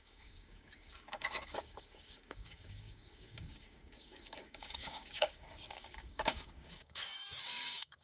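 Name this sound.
drill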